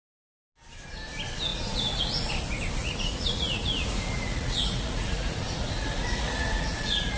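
Outdoor ambience that fades in about half a second in: small birds chirping in short, quick, downward-sliding calls over a steady low rumble of background noise.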